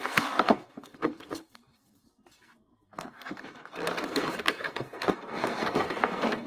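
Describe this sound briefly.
Toy packaging being opened: a clear plastic blister tray and cardboard box crinkling and rustling in irregular bursts.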